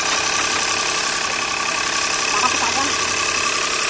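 An engine idling steadily, with faint voices in the background.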